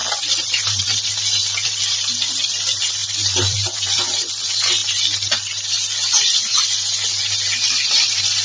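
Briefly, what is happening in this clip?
Chicken wings shallow-frying in hot oil in a skillet: a steady sizzling hiss with small pops and crackles scattered through it, over a steady low hum.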